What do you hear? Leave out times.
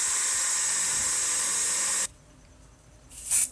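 A bench grinder's buffing wheel runs steadily.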